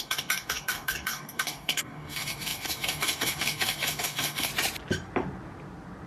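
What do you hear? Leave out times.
Fork beating eggs in a glass measuring cup.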